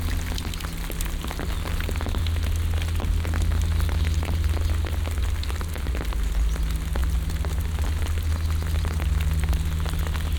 Morasko, road towards the nature reserve - rain deflector
(binaural) crunch of rain drops falling from the trees on my umbrela. turbulent plane roar. wraped in a web of bird chirps.